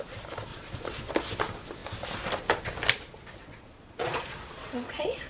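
A craft mat being picked up and moved off a cutting mat: scattered rustles and light knocks of handling, with a quieter pause about four seconds in.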